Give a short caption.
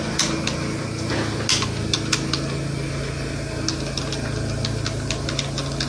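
Typing on a computer keyboard: irregular key clicks.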